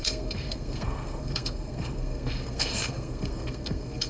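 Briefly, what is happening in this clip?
Plastic LEGO bricks clicking as they are handled and pressed together: a handful of scattered sharp clicks.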